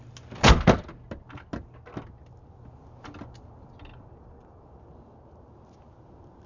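A back door shuts with one loud thud about half a second in, followed by a few softer clicks, then a low steady outdoor background.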